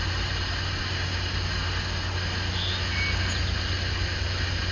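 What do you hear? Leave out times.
Distant towboat diesel engines running, a steady low rumble that swells a little mid-way as the boat eases its barges into the lock chamber.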